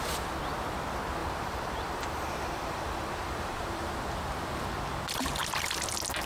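A roach let go back into the river: a quick run of splashes at the water's surface about five seconds in, and one more small splash a second later, over a faint steady outdoor background.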